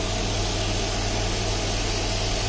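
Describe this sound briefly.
Chicken curry with tomatoes and onions sizzling in a wok as a metal spatula stirs it, with a few sharp clicks of the spatula against the pan.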